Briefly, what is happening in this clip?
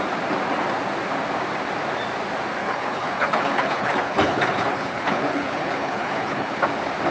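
Flood-swollen river rushing over boulders, a loud steady noise, mixed with the running of Kobelco hydraulic excavators working in the stream and scattered knocks.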